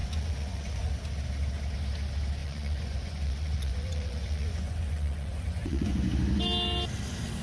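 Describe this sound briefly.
Steady low rumble of engines and street traffic, heard from inside a slow-moving vehicle.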